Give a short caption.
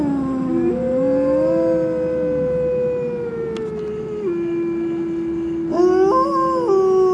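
Several gray wolves howling in chorus: long, overlapping howls, some held level and some slowly falling in pitch.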